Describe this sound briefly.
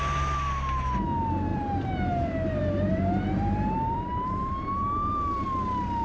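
Ambulance siren wailing in slow rising and falling sweeps, about two full cycles, over the steady rumble of the vehicle's engine and road noise.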